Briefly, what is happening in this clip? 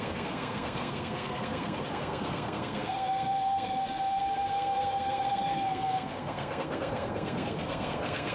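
Small 381 mm-gauge park-railway steam locomotive running along its track, with steady wheel-on-rail running noise.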